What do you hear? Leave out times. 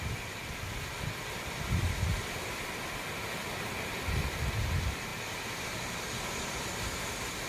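Small sea waves washing onto the shore in a steady rush, with wind gusting against the microphone several times in low rumbling bursts.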